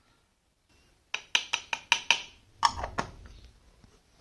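Hard plastic toy dishes clicking and knocking together as they are handled: a quick run of about six light clicks, then two duller knocks, the first with a soft thud, about three seconds in.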